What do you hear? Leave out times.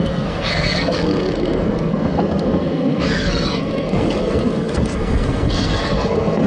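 Steady drone of a boat's outboard motors running, mixed with water noise.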